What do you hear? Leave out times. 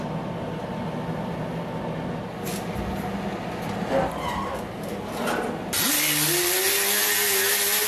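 Right-angle die grinder with a small sanding disc grinding down welds on a 1949 Chevrolet's steel body panel.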